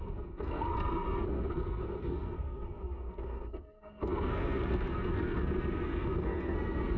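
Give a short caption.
Electric RC car driving over asphalt, heard from a camera mounted on it: a steady rumble of tyres and drivetrain.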